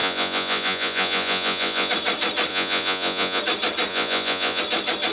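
Slitting saw on a mini milling machine cutting into a cast iron block, a steady machining whir that pulses evenly about seven times a second.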